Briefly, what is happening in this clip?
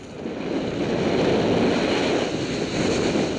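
Wind buffeting the camera's microphone as a skier runs downhill, a loud rushing noise over two long stretches, dropping to a quieter, gustier hiss in the pause between them.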